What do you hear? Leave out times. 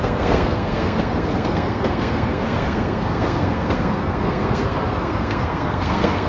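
Freight train's autorack and tank cars rolling slowly past: a steady rumble of steel wheels on the rails, with scattered faint clicks.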